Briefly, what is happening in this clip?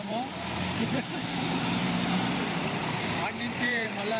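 Diesel engine of an Escorts Hydra 12 pick-and-carry crane running steadily as the crane moves.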